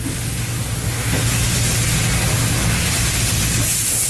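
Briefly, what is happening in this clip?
Industrial fiber laser cutter cutting aluminum sheet: a steady hiss from the cutting head's assist gas over a low machine hum, with short, louder hissing blasts a few times.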